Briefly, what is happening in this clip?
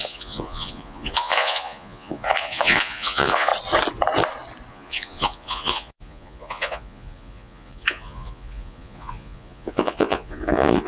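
Frozen matcha green-tea ice discs being bitten and chewed, a fast run of crisp crunches.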